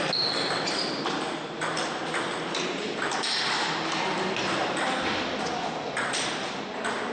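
Table tennis ball in a rally, struck by paddles and bouncing on the table in short, high-pitched pings that stop about one and a half seconds in. After that come a few scattered clicks and knocks, with voices echoing in a large hall.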